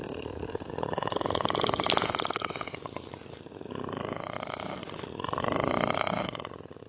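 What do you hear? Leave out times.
A loud, rough roaring sound score.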